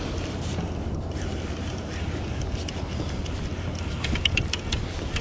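Wind buffeting the microphone over open water, a steady low rumble and hiss, with a quick run of sharp clicks about four and a half seconds in.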